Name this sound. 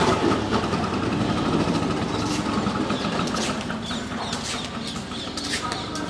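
vehicle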